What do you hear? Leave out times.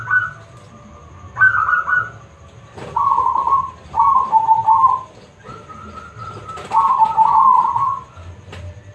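Zebra dove (perkutut) cooing.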